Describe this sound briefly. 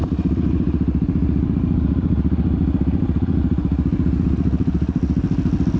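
Yamaha Raptor 700R quad's single-cylinder four-stroke engine running while riding along a dirt track, heard from on board.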